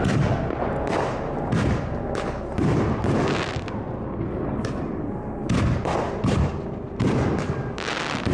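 Aerial fireworks going off in an uneven string of loud bangs, roughly one a second, with a short lull about three and a half seconds in before the bangs resume.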